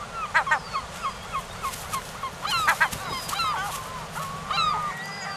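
Gull chicks peeping: a run of short, high begging calls, each dropping quickly in pitch, with a few louder squeaky calls around the middle and again near the end.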